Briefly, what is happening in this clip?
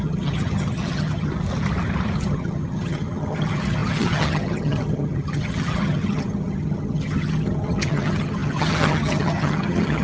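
Wind buffeting the microphone as a steady low rumble, over shallow water sloshing and splashing around a wading person.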